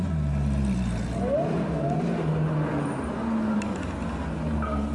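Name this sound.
car engine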